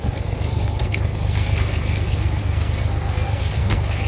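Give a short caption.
A deck hose spraying water onto the boat deck and the tuna lying on it, over a steady low rumble.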